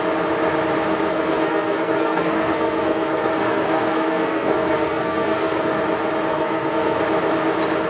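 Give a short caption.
Monarch engine lathe running, with a steady geared whine of several tones, while the tool turns down a welded-up sealing surface on a tractor drive-axle universal joint.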